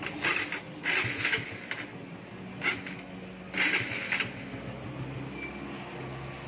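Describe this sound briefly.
Suzuki Raider 150's single-cylinder four-stroke engine idling steadily.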